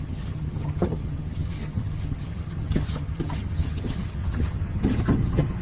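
Footsteps and light wooden knocks as a solid oak shelf board is carried and set onto a wooden display unit's cleats, with a firmer knock near the end as it goes into place. A steady high hiss runs underneath, growing louder near the end, and a low rumble comes in about four and a half seconds in.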